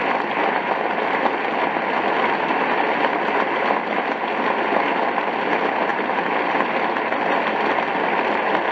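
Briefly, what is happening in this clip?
Large theatre audience applauding: many hands clapping in a dense, steady wash that does not let up.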